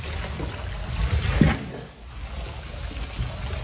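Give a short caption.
Water splashing and sloshing on a wet area rug being washed: a few irregular swishes over a steady low rumble.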